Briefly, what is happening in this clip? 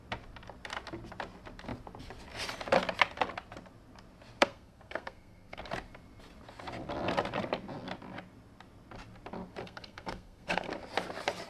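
Hands handling a cardboard collector's box with a clear plastic window.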